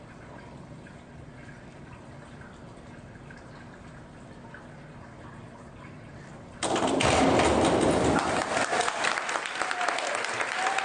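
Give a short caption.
Steady low hum of an indoor pool hall.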